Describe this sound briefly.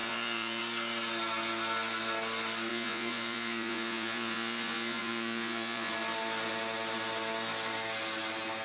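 Pneumatic reciprocating air saw cutting through the metal roof posts of a car body, a loud steady buzz with a strong pitch.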